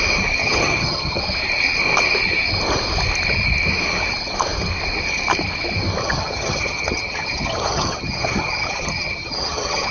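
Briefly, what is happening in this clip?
Kayak paddle strokes: the blade splashing and dripping, with water washing against the bow.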